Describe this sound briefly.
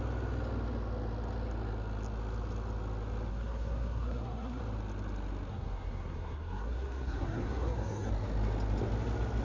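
Large diesel engine of heavy earth-moving machinery running under working load.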